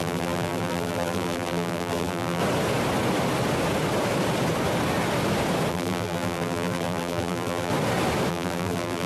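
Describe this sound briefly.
Whitewater rapids of a fast mountain river rushing over boulders: a loud, steady rush of water that stays even throughout.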